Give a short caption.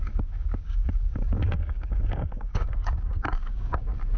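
Underwater sound picked up by an action camera in its housing.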